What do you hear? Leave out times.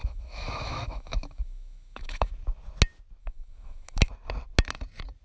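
Handling noise from a small folding display screen's framed panels being folded together, lifted and set down on a tabletop: repeated knocks and clicks with stretches of scraping.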